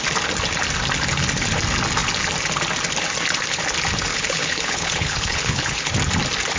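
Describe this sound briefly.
A steady stream of water pouring from a pipe into a pond, splashing and gushing onto the surface.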